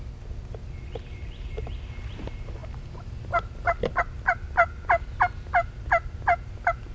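A run of about eleven wild-turkey yelps in a steady rhythm, about three a second, each note short and dropping in pitch, starting about three seconds in.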